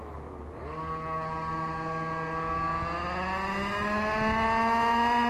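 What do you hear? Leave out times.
Small two-stroke gas engine of a 1/5-scale Redcat Rampage MT RC monster truck running under throttle.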